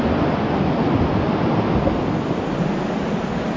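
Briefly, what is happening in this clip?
Steady rushing of flowing water, an even noise with no breaks.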